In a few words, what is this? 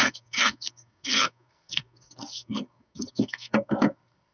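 paper tearing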